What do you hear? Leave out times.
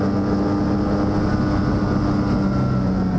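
Racing motorcycle engine heard from on board at speed, a steady high-revving note over rushing air.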